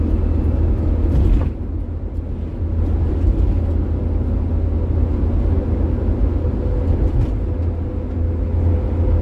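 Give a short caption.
Engine and road noise of a Daihatsu Gran Max van, heard from inside the cabin while driving.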